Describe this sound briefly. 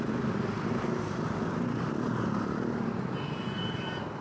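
Motorcycle engines running in a group at a roadside stop, with road traffic.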